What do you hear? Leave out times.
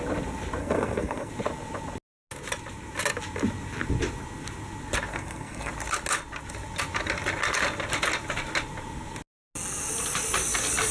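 Plastic toy trains and buses rolling along plastic track, a rapid irregular clicking and rattling of wheels and bodies, cut into short pieces with brief silent gaps.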